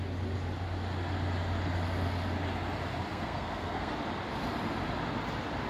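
Steady road traffic noise, with a vehicle's low engine hum that fades out a little past halfway.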